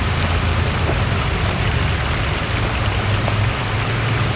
Werden, Essen, Deutschland - essen, werden, brehm island, pedestrian bridge
Auf einer hölzernen Fussgängerbrücke zur Brehminsel in Essen Werden. Die Klänge der vorbeigehenden Spaziergänger, das Plätschern eines kleinen Wehrs unter der Brücke, ein Fahrrad und im Hintergrund die Motorengeräusche der Hauptverkehrsstraße, die hier viel von Motorradfahrern genutzt wird.
On a wooden pedestrian bridge. The sound of passing by strollers, water sounds from a smalll dam undernetah the bridge and a bicycle. In the background motor sounds from the street traffic.
Projekt - Stadtklang//: Hörorte - topographic field recordings and social ambiences